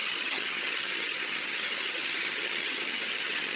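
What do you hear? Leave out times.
Kato N scale F7 diesel locomotive pulling a string of freight cars over Kato Unitrack: a faint, steady running noise of motor and wheels on the rails, running smoothly.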